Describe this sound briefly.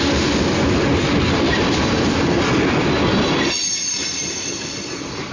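Freight cars of a long mixed manifest train, covered hoppers and tank cars, rolling steadily past at close range.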